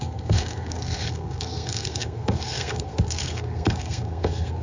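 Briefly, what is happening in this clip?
Thin sewing-pattern tissue paper rustling and crinkling as it is handled, with a glue stick rubbed over a book page and scattered small taps and clicks.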